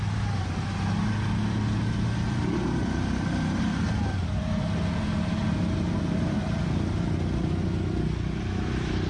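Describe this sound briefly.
ATV engine running under way, its pitch rising and falling with the throttle.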